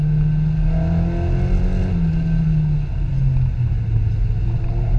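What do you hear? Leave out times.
Car engine heard from inside the cabin, its pitch repeatedly rising and falling as the car accelerates and eases off.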